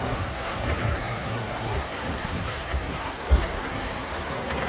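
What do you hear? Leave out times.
Strong wind buffeting the microphone and rough water rushing past the hull of an F31 trimaran sailing hard in a breeze, with intermittent creaking from the double-reefed mainsail.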